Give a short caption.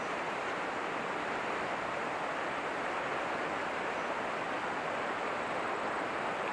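Steady rushing of river water flowing over rocks.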